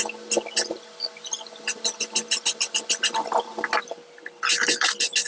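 Watercolor brush being rinsed in a cup of water and dabbed on the paint pans: faint quick clicks and taps, with a fast run of them in the middle as the brush is swirled against the cup. A faint steady hum lies underneath.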